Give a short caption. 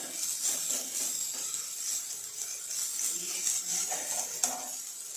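Steel ladle faintly scraping and knocking against a nonstick pot as diced potato filling is stirred.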